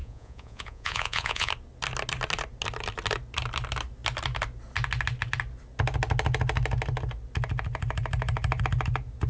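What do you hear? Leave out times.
Fast typing on a custom 60% mechanical keyboard: lubed NK Cream linear switches under PBT keycaps, on a polycarbonate plate in a foam-filled, tape-modded walnut wood case. The keystrokes come in quick runs broken by short pauses.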